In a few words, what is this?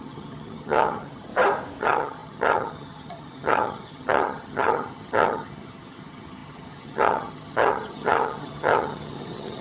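dog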